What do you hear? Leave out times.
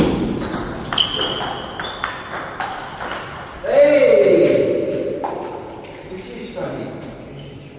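Table tennis ball clicking off the rackets and the Donic table in quick rallies, with short ringing pings, in an echoing hall.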